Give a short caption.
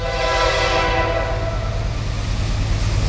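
CSX diesel freight locomotive approaching with its multi-chime air horn sounding.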